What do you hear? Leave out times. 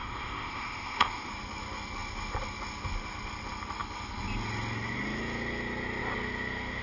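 Off-road engines idling.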